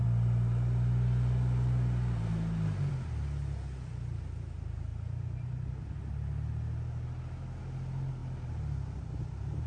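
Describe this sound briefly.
Engines of 4x4 SUVs and a tractor labouring through deep mud, revving up and dropping back several times, with mud splashing from the wheels.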